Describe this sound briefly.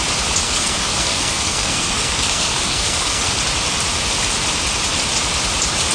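Steady rainfall with scattered drop ticks, used as the cover sound for a subliminal track with affirmations layered beneath it.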